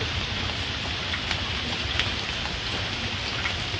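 Steady rain falling, with scattered ticks of single drops striking close by.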